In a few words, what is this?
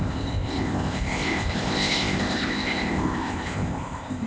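train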